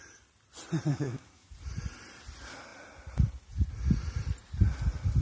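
A short laugh about a second in, then irregular low rumbling buffets on the phone's microphone.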